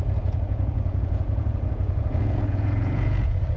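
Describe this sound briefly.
CFMoto CForce 1000 ATV's V-twin engine running steadily while riding, with bursts of clatter and knocks several times over.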